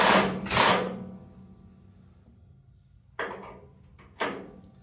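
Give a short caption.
Impact wrench hammering on a nut on a truck's rear suspension.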